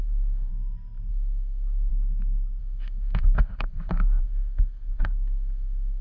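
Steady low rumble on an open fishing boat. About three seconds in, a quick run of sharp knocks and clicks close to the microphone, lasting about two seconds, as a hand handles the camera.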